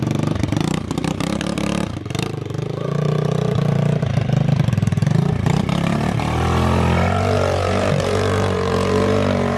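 Pit bike's Loncin 110/125 single-cylinder four-stroke engine running. It runs steadily at first, then from about six seconds in the engine speed rises and falls.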